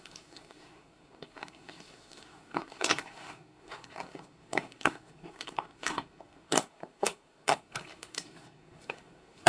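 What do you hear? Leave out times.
Hands squeezing, stretching and poking a large soft, thick slime: irregular sticky clicks and pops as it is pressed and pulled apart.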